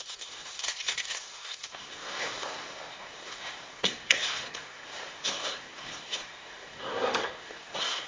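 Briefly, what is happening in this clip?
Hands handling a shaped piece of blue foam.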